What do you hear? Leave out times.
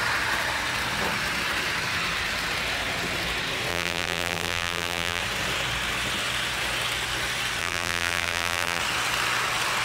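Fleischmann H0-scale DB class 221 diesel locomotive model running with a train of passenger coaches.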